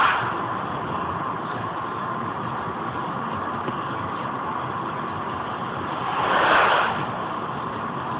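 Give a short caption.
Steady road and engine noise inside a car cruising at about 80 km/h, picked up by a dashcam microphone.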